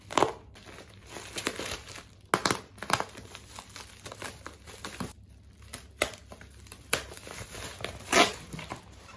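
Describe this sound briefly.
Plastic courier mailer and bubble wrap crinkling and tearing as a parcel is cut open and unwrapped, in irregular rustles with a few louder crackles.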